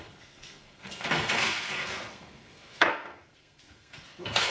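Metal baking tray taken out of the oven: a scraping rush as it slides off the rack, then a sharp metallic clank about three seconds in as it is set down on the worktop, and a heavier knock near the end.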